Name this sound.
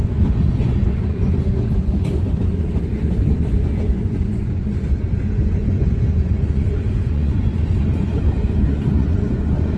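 freight train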